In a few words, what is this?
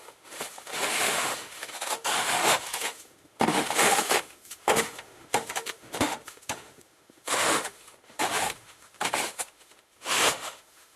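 snow brush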